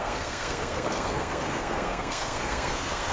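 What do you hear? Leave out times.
Hurricane-force wind with driving rain, a loud, steady rush of noise.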